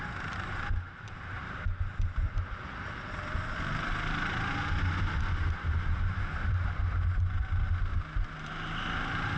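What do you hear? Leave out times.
Go-kart engine running hard on the lap, its pitch rising and falling as the kart accelerates out of corners and slows into them, with the sound dropping away briefly a few times. Wind buffets the onboard microphone underneath.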